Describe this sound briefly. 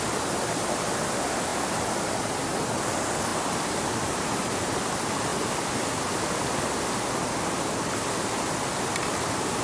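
Steady rushing of water, an even hiss-like wash with no pauses or changes.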